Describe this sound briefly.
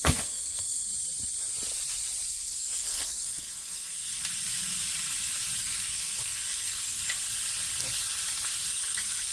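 Slices of meat sizzling on a hot round grill pan over a portable gas stove as they are laid on with tongs.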